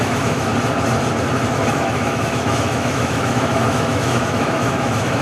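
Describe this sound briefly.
Cabin ride noise of a ZiU-682G trolleybus in motion.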